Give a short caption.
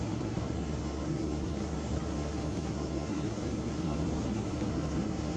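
NABI 45C-LFW transit bus heard from inside while under way: steady engine and road noise throughout.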